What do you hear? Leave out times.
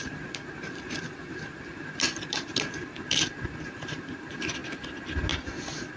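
Trading cards being handled: a few soft clicks and scrapes as the cards slide against each other and the woven mat.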